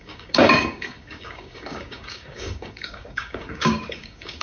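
Wooden chopsticks tapping and scraping against ceramic rice bowls while eating, as a string of light clicks with a couple of sharper clinks.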